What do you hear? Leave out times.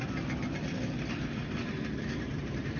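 A column of two-stroke Simson mopeds and small motorcycles riding past one after another, engines buzzing and revving, each one's pitch rising and falling as it passes.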